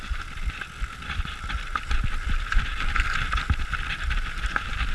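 Nukeproof Mega TR mountain bike rolling down a gravel and dirt trail: steady tyre rumble over loose stones with frequent knocks and rattles from the bike, and wind on the microphone.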